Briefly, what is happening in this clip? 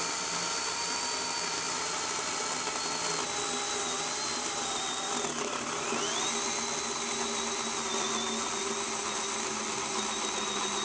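Oregon PowerNow 40-volt battery-powered electric chainsaw cutting through a log.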